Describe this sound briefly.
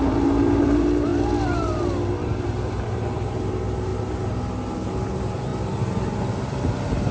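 Speedboat's outboard motor running steadily at towing speed, with the rush of the churning wake and wind on the microphone.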